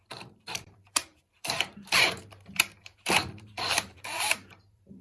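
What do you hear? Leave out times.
Cordless drill with a screwdriver bit running in a series of short spurts, starting and stopping again and again, as it loosens the terminal screws on an electric water heater's lower heating element.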